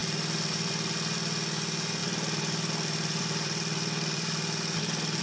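Consew 206RB industrial walking foot sewing machine running at a steady speed, stitching through denim with heavy Tex 138 thread and a size 24 needle: a fast, even stitching rhythm over the motor's hum.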